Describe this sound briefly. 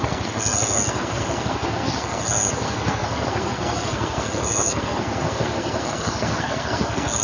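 Steady rushing of water churning through shallows at a muddy bank.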